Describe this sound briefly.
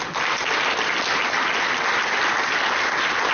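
Audience applauding.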